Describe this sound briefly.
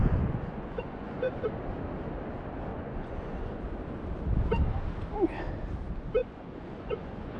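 Minelab Vanquish metal detector target tones. Short blips come early.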